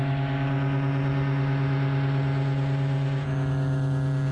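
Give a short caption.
Paramotor trike's engine and propeller running steadily in flight: a loud, even drone with a strong low hum. Its pitch and tone shift slightly a few times.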